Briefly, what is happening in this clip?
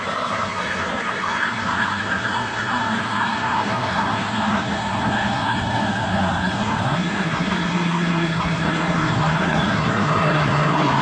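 Fire engine siren winding down in one long, slow falling whine, over the low steady running of the apparatus's engine.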